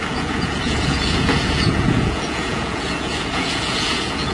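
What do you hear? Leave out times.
Crawler bulldozer's diesel engine running as its steel tracks clatter and clank over rocky ground.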